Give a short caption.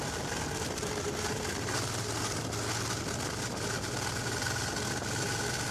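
1995 Honda Transalp XL600V's V-twin engine running steadily at low road speed, with wind and riding noise over it.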